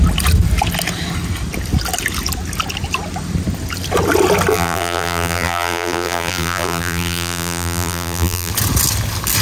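Shallow water sloshing and trickling as a mesh fish trap is handled in it, with a louder swishing stretch for a couple of seconds around the middle.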